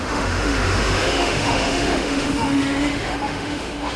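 Diesel engine of a BS-VI KSRTC bus running as it drives past at low speed; the rumble swells about a third of a second in and then holds steady with a faint engine tone.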